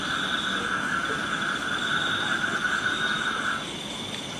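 Night chorus of frogs and insects: a steady trill with a higher, pulsing trill above it. The lower trill stops about four seconds in.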